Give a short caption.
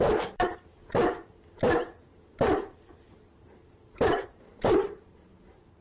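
Large dogs barking: first a run of deep, echoing barks.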